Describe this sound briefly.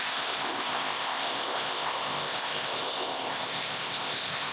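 Prewar Lionel O-gauge tinplate trains running steadily around three-rail track: the continuous mechanical noise of their motors and wheels on the rails, with a steady low hum beneath.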